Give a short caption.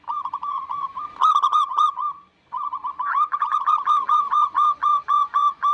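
Zebra dove (perkutut) cooing.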